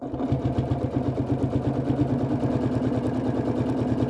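Domestic electric sewing machine starting up about a quarter second in, then stitching at a steady, even pace with a rapid regular rhythm of needle strokes as it sews a binding strip through the quilt layers.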